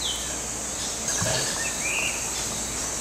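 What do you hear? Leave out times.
Outdoor ambience.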